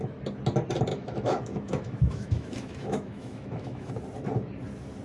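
Metal pliers clicking and scraping in a bathtub drain's crossbars as a new drain flange is twisted down into its threads, with one dull thump about two seconds in.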